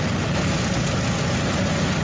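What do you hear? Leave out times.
Large tractor's diesel engine running steadily under load while its rotary ditch-cleaning wheel spins, with the rush of mud and water thrown out of the ditch mixed into a dense, unbroken noise.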